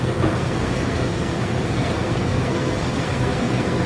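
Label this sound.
machinery hum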